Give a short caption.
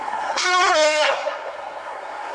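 Freightliner Class 66 diesel locomotive approaching at the head of a freight train, with engine and rail noise growing steadily louder.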